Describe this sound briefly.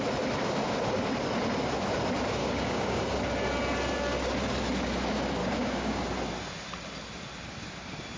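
Diesel-hauled passenger train passing close by, its coaches' wheels rumbling and clattering over the rails and a steel truss bridge.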